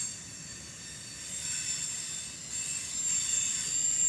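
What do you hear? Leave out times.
Freight cars rolling past a grade crossing.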